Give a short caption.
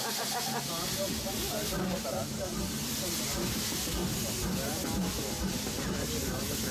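Steam rack locomotive working, with loud steam hiss over a steady rhythm of exhaust beats.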